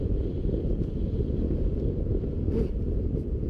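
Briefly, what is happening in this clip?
Loud wind rush on the microphone of a mountain bike ridden fast along a dirt forest singletrack.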